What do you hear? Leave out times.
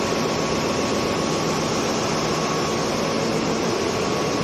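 Loud, steady din of a ship's engine room: diesel generator sets and engines running, a dense mechanical noise with a constant hum through it.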